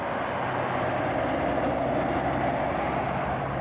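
Bentley Mulsanne Speed driving past: a steady rush of tyre and road noise that swells a little and then eases off.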